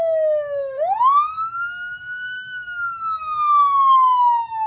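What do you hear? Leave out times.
Police siren wailing.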